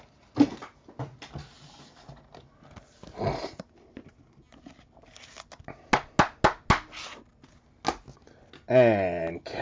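Paper trading cards being handled and flicked through by hand: soft rustling, then a quick run of about six sharp card snaps about six to seven seconds in. A man's voice starts near the end.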